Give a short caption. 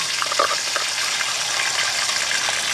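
Hot oil sizzling steadily in a pot of frying battered lobster.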